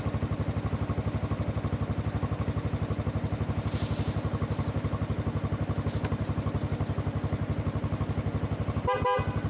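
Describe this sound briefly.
Ford F-150 pickup engine idling with a steady, even pulse.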